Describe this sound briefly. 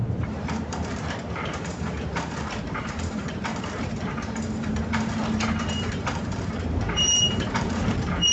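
Steel planting arms and pivot linkage of a hand-built manual rice transplanter being cycled by hand, with light metal clicks and rattles throughout.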